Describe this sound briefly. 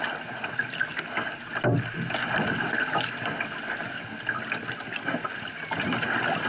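Kayak paddle strokes dipping and splashing in river water.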